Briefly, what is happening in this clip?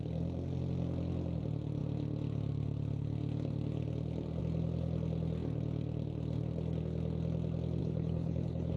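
Straight-piped Nissan 240SX (S14) engine firing up and settling into a steady, loud idle. It is a cold start after the car has sat for about two weeks.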